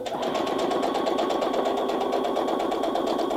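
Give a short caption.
Baby Lock Jubilant computerized sewing machine sewing a straight stitch through a plastic zipper's tape with the zipper foot.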